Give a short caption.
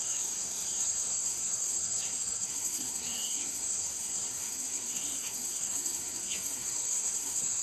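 Steady high-pitched insect chorus, several trills running together, with short high bird chirps now and then.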